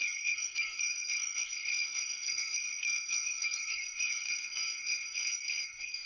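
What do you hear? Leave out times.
Sleigh bells jingling in a steady, quick shaking rhythm.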